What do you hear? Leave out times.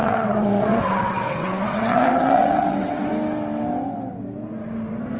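Drift car engines revving up and down again and again, over the hiss and squeal of tyres sliding sideways on the track.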